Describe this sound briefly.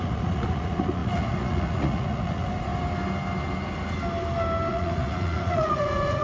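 Magnum electric stainless-steel sugarcane juicer running with a steady motor whine.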